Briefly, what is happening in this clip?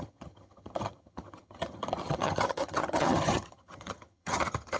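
Handling noise from opening a small Funko Pocket Pop keychain package by hand.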